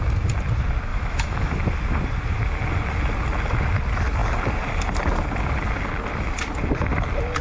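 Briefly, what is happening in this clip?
Mountain bike rolling down a rocky dirt trail: tyres running over loose stones, with scattered sharp knocks and rattles from the bike, under steady wind noise on the microphone.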